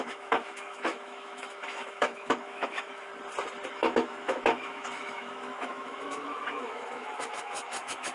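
Scattered sharp knocks and taps of cushions and household items being handled and set down, several close together about three and a half seconds in. From about six and a half seconds in, faint continuous rubbing and scuffling as sofa cushions are straightened.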